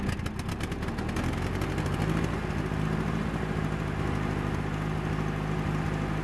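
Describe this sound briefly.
Craftsman GT6000 garden tractor's 18.5 hp twin-cylinder engine running.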